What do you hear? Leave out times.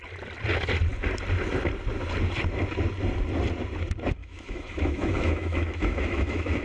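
Surf rushing and splashing around a surfboard-mounted action camera, with a heavy low rumble of water and wind buffeting on its microphone.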